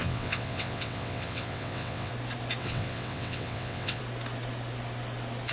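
Screwdriver working a stubborn screw in a metal chassis: scattered small clicks and scrapes of the tip against the screw and metal. There is a cluster of them at the start and a sharper click near the end, over a steady low hum.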